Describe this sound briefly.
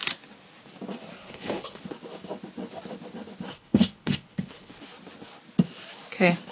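Hands assembling a paper envelope.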